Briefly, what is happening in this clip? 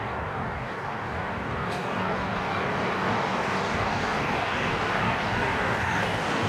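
Steady street traffic noise: an articulated city bus driving away, with cars passing by.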